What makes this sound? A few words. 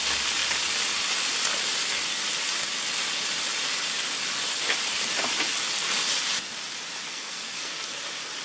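frying pan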